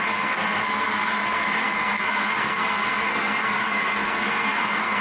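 Steady whir of running computer cooling fans with a faint high whine. There are a few faint ticks from a screwdriver on the drive caddy's screws near the start.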